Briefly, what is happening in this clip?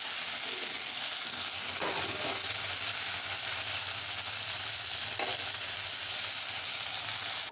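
Yard-long beans sizzling in hot mustard oil in a wok as a spatula stirs and scoops them out, with two short knocks of the spatula against the pan.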